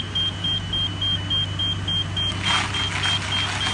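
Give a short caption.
Low-profile tunnel service train's tractor unit driving slowly while pulling loaded segment wagons, with a steady low drone and a rapid high pulsing warning beep.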